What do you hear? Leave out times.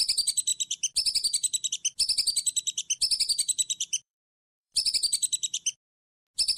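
Whistling duck (belibis) calling.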